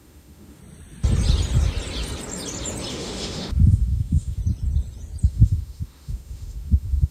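Outdoor ambience: small birds chirping over an even rushing noise, then wind buffeting the microphone in uneven low gusts, with faint birdsong behind it.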